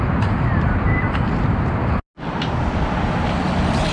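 Steady outdoor rumble, strongest in the low end, with a few faint ticks and one short high whistle about a second in; the sound cuts out completely for a moment just after two seconds in, then resumes.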